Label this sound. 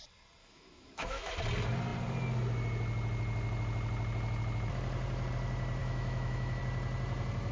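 car engine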